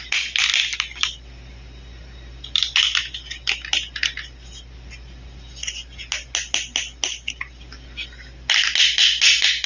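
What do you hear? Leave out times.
Fingers tapping and handling a plastic toy stethoscope, in four bouts of quick plastic clicks and taps.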